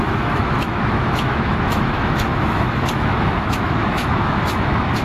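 Steady background noise of distant road traffic, with a short, sharp high tick repeating about twice a second.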